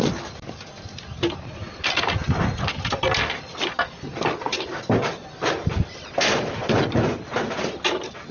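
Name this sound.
hand saw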